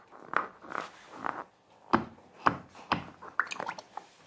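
Fingers rubbing and squeezing a filled latex balloon: a string of short rubbery rubs and squeaks about twice a second, with a few sharper taps around the middle.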